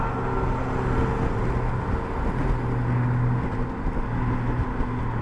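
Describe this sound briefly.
Honda Gold Wing's flat-six engine running under way, with a steady hum that steps up and down slightly in pitch a few times, over constant wind and road noise.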